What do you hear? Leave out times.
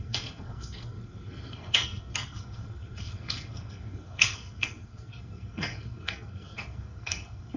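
Close-up eating sounds: irregular wet clicks of lip smacking, chewing and finger licking while eating turkey leg by hand, over a low steady hum.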